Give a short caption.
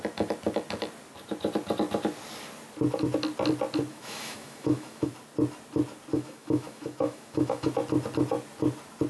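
Typing on a Ducky x Varmilo Miya Pro mechanical keyboard with Cherry MX Silent Red switches and PBT keycaps, pressed by fingers with long acrylic nails.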